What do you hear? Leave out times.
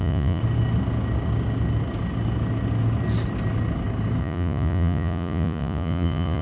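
CAF Urbos 100 tram standing at a platform, its on-board equipment giving a steady low hum with a faint high whine.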